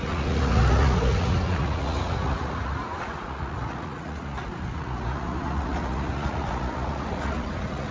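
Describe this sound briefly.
Road traffic on a town street: a car passes close.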